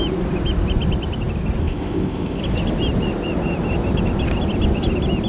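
A bird calling in a rapid series of short, high chirps over a steady low rushing noise.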